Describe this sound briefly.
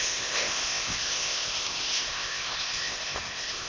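Diced tomatoes and onion frying in olive oil in a pot: a steady sizzle, with a wooden spoon stirring them through.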